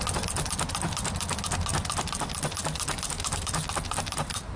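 A handheld needle felting tool stabbing rapidly and repeatedly through wool into a lavender wool sweater, making quick sharp ticks, several a second, that stop near the end. This is the needling that anchors loose wool fibre into a moth hole to mend the knit.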